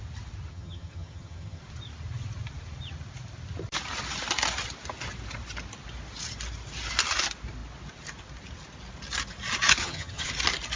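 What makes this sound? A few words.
banana plant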